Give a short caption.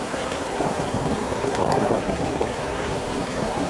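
Steady rain falling during a thunderstorm.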